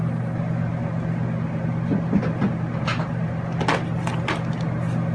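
A steady low hum, with a few faint clicks and taps from about one and a half seconds in.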